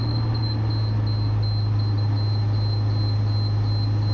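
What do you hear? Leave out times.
International T444E 7.3-litre V8 turbo-diesel engine idling in the school bus.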